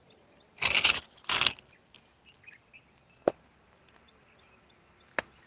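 Two crunching footsteps on dry, stony soil about half a second apart, followed by two single sharp clicks, with faint bird chirps.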